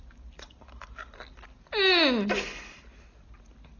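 A person chewing a sticky sour candy, with faint wet mouth clicks. About two seconds in she makes one loud vocal sound that falls steeply from high to low and trails off into a breath.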